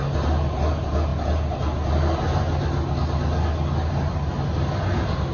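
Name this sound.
truck engine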